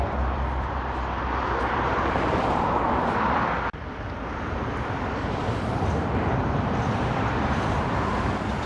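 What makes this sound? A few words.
propeller aircraft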